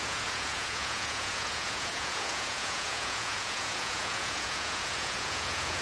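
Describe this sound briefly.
Heavy rain mixed with golf-ball-sized hail pouring onto pavement and grass in a severe thunderstorm: a loud, dense, unbroken hiss.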